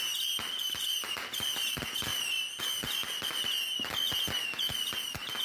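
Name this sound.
firework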